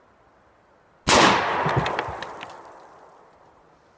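A single gunshot about a second in, its echo trailing off over about two seconds.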